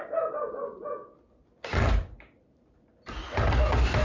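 Ryobi cordless drill driving a screw into wood to fix a metal hook: a short burst about two seconds in, then a longer, louder run near the end.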